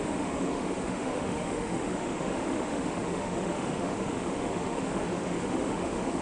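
Steady, even background hiss with no strokes or changes in level.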